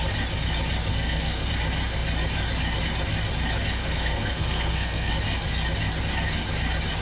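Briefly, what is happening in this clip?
1964 Pontiac GTO's 389 V8 idling steadily.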